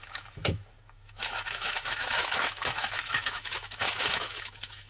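Clear plastic kit bag crinkling and rustling as it is pulled open and off the plastic model parts, with a single crackle just under a second in and a dense run of crinkling from about a second and a half to four and a half seconds.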